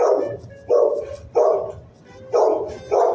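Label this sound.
dog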